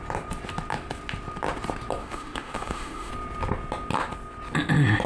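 Perforated side edges of a paper PIN mailer being torn off by hand: a string of small, irregular rips and crackles, with a louder paper rustle near the end.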